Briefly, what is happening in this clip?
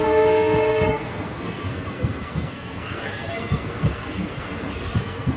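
Express train running at speed, heard from an open coach door: a steady rumble with wheels clattering over rail joints.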